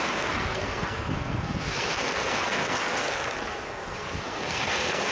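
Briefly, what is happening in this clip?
Small lake waves washing in over a pebble shore.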